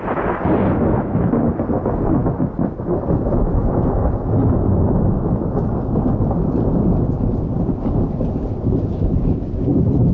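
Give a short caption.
Thunder following a lightning strike.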